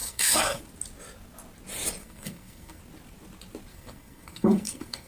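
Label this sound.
spoon and plate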